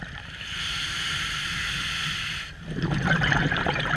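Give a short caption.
Scuba diver breathing through a regulator underwater.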